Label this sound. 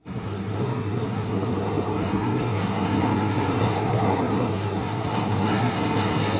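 truck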